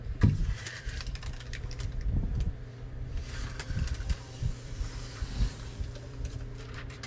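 Handling of a peel-and-stick vinyl floor plank: rustling and light knocks, the loudest about half a second in, then a crackling rustle near the end as its backing film is peeled off. A steady low hum runs underneath.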